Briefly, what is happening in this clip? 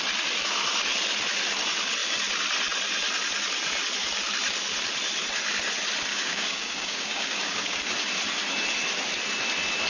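Straw packing machine running steadily at high speed as it wraps single straws in BOPP film: a dense, even mechanical noise with a faint high steady whine.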